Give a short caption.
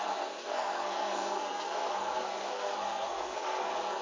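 Hoover A59 front-loading washing machine spinning an unbalanced load: a loud, steady motor whine and drum noise.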